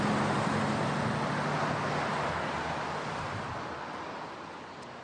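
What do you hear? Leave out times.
City bus driving past close by.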